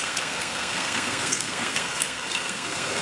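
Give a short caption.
Steady rain falling on a river's surface and the foliage along the bank, an even hiss of drops.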